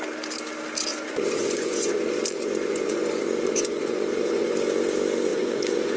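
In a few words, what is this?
knife chopping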